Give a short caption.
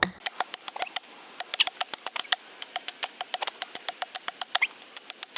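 Small Gränsfors hatchet chopping down a beech stick held upright on a stump, slimming it into a wooden mallet.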